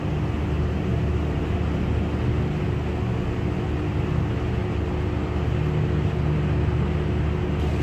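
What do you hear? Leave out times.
Steady mechanical drone of a running motor, a constant low hum with a held tone above it, unchanging throughout. A few faint light ticks sound now and then over it.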